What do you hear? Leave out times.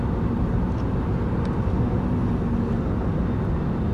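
Steady cabin noise of an Airbus A320-200 airliner: an even rush of air and engine noise with a faint low hum, and a few faint ticks.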